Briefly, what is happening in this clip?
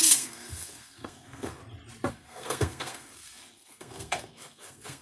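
Plastic bucket held up against an Asian hornet nest under wooden roof boards, knocking and scraping against it in irregular bursts.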